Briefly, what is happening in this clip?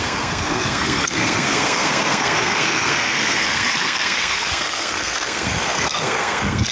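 Small sea waves breaking over rocks and washing up a pebble beach.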